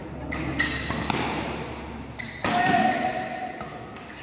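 Badminton rackets striking a shuttlecock in a fast doubles rally: a string of sharp hits, the loudest about two and a half seconds in.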